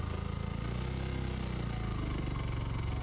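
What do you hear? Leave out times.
Motorcycle engine idling with a rapid pulsing beat.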